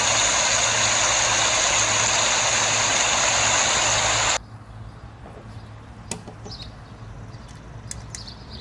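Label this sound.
stream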